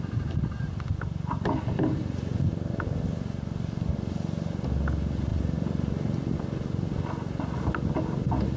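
Clicks and knocks from a metal roof hatch as its latches are undone and the lid is lifted off, over a low steady rumble. The sound cuts off abruptly near the end.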